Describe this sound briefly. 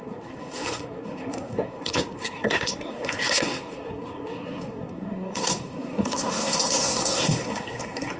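Kitchen knife cutting slices from an unripe green mango, with slices and blade knocking on a ceramic plate.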